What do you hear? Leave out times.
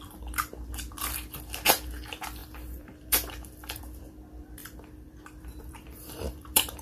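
Close-up eating by hand: wet lip smacks, finger sucking and chewing of crab and fried fish, heard as many sharp, irregular clicks.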